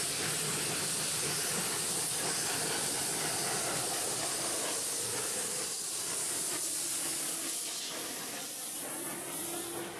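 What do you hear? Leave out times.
Ol12-7 steam tank locomotive starting away with a train: rhythmic exhaust chuffs.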